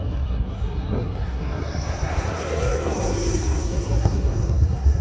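Electric ducted fans of a 64mm RC F-15 Eagle model jet whining as it flies past overhead, the pitch sliding down about two seconds in as it goes by. Low wind rumble on the microphone underneath.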